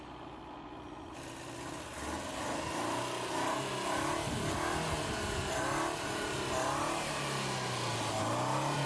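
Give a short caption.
Four-cylinder carburetted car engine running through four short separate mufflers, one per cylinder, while driving.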